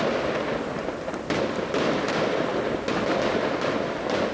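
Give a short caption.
Fireworks display.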